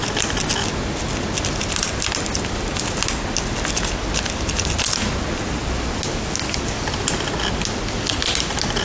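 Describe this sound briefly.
Small plastic bag crinkling in a gloved hand as it is squeezed and tapped to shake cinnamon powder out: a scatter of irregular short, sharp crackles.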